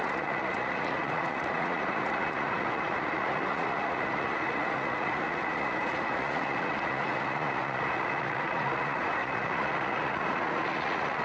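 Airbus A320 jet engines on final approach: a steady roar with a high, even whine over it, swelling slightly as the airliner nears the runway.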